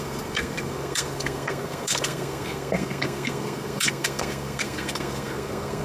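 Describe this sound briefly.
Irregular sharp clicks and snaps, about thirty of them, as a plastic-welding hot stapler sets metal wire staples into the seam between a plastic container and a PVC pipe.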